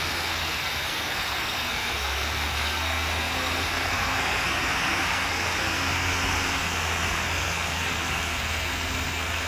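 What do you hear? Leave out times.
Steady rain hiss over the low drone of heavy diesel trucks labouring up a hairpin bend.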